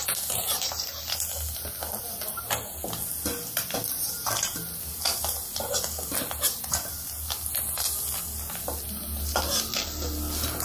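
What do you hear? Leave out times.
Small whole taroi fish frying in hot oil in a metal kadai, sizzling steadily, while a flat metal spatula scrapes and clicks against the pan as the fish are turned and lifted out.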